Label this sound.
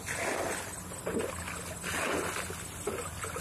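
water splash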